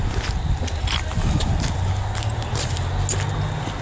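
Footsteps crunching over rubble and broken concrete debris, a few short crunches about two a second, over a low background rumble.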